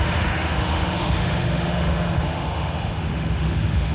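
Jet engines of a Ryanair Boeing 737 running at low power as the airliner rolls along the ground after landing. Its steady rush of engine noise sits over an uneven low rumble.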